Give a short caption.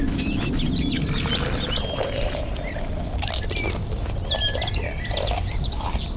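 Birds chirping in short, scattered calls over a low background rumble.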